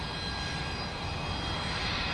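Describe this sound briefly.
Antonov An-225 Mriya's turbofan engines running as the aircraft rolls along the runway: a steady jet roar with several high whining tones over it.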